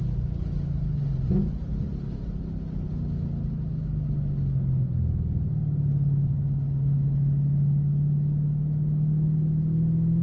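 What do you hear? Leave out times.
2016 Camaro SS's 6.2-litre V8, fitted with long-tube headers and a full aftermarket exhaust, heard inside the cabin under hard track driving.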